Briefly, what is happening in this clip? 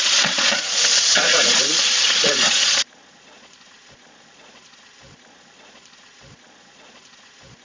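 Chopped green chillies dropped into hot oil in a large aluminium cooking pot, sizzling loudly as they fry.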